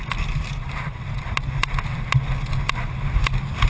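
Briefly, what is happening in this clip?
Downhill mountain bike ridden fast down a bumpy dirt trail, heard from an on-board camera: a steady low rush of wind and tyre rumble with frequent irregular sharp clicks and rattles as the bike jolts over the ground.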